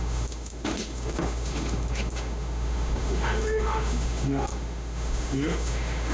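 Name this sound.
handling noise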